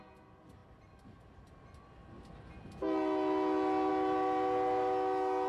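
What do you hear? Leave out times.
Union Pacific diesel locomotives hauling a freight train pass close by, sounding the multi-chime horn in three blasts.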